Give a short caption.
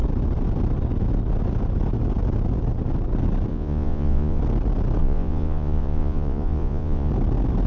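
Harley-Davidson Sport Glide V-twin motorcycle cruising at highway speed, its engine largely buried under steady wind rush on the microphone.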